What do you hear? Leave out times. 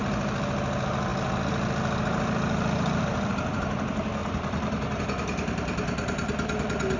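Homemade tin-can Stirling engine running steadily, its wire crankshaft and flywheel turning a small generator, making a fast, even mechanical rattle over a low hum.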